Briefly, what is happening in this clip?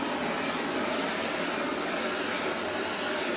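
Handheld gas torch burning with a steady hiss, its flame passed over fresh epoxy to pop surface bubbles.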